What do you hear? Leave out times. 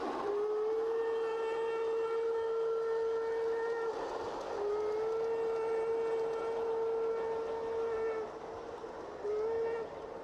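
A G-scale model steam locomotive's sound system sounding its whistle.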